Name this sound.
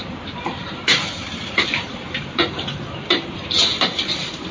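spatula in wok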